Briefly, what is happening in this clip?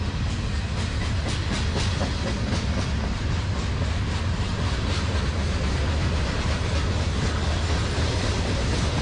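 Freight train of gondola cars rolling past close by: a steady low rumble with a constant run of wheel clicks over the rails.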